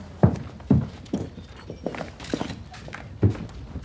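Footsteps on the wooden floorboards of a cabin: hollow knocks about half a second apart, a pause, then another step near the end.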